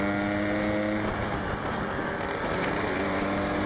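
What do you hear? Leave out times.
Yamaha RX-King 135cc single-cylinder two-stroke engine running while the bike is ridden, its pitch rising as it revs up and falling back between gear changes, over a steady rush of noise.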